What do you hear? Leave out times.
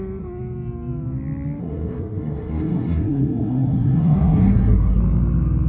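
Racing superbike engines at high revs as the bikes pass on the circuit.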